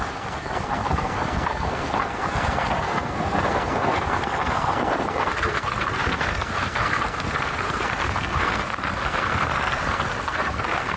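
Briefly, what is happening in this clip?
Steady wind rushing over the microphone of a camera moving with a pack of road-race cyclists, over a continuous low road rumble.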